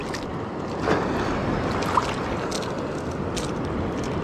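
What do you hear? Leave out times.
Surf washing and sloshing around a wading angler: a steady rushing of water with a few sharp clicks and splashes.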